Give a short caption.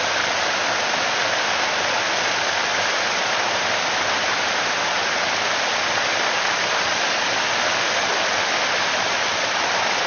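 TA-66 high-speed paddlewheel aerator churning pond water.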